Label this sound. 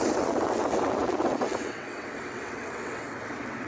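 motorcycle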